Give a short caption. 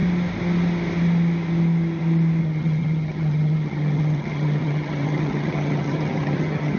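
Boeing 737-800's CFM56-7B jet engines heard from inside the cabin while taxiing: a steady engine hum over a rumble.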